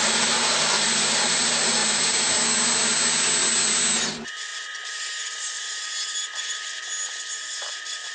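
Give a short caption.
A high-speed rotary grinding tool with a long burr cutting inside a cast-iron port of a Lincoln V12 flathead block: a steady high whine with scratchy grinding that dips and swells as the bit bears on the metal.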